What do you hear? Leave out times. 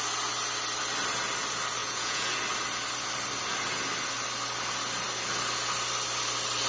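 CNC vertical milling machine cutting an aluminum mold plate: a steady high whine and cutting noise over a low steady hum.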